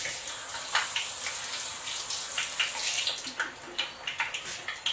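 Kitchen sink faucet running while hands are rinsed under it, shut off about three seconds in, followed by light clicks and handling noises as the hands are dried on a towel.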